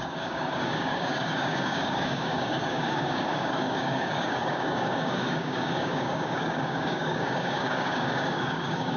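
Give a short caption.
Engine of a single-engine firefighting plane running steadily on the ground, a constant loud rush with a faint high whine.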